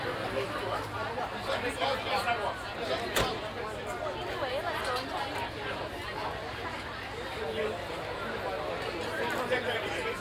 vancouver, granville street, in front of a disco
midnight in downtown. crowd standing in a row in front of a disco
soundmap international
social ambiences/ listen to the people - in & outdoor nearfield recordings